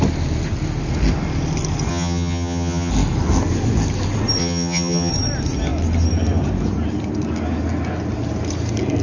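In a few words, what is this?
car engine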